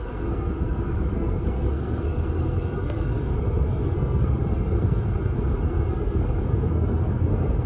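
Volvo ALX400 double-decker bus under way, heard from inside the upper deck: a steady low rumble of the diesel engine mixed with road noise.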